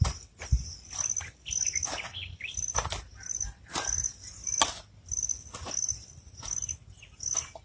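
Outdoor field ambience: an insect chirping in short, high-pitched pulses, repeated about every half second to a second, with irregular sharp clicks and a few faint bird calls.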